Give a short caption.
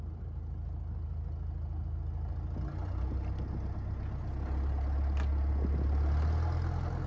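Small trawl fishing boat's engine running steadily, a low drone under the wash of water and wind. Its pitch shifts a few times.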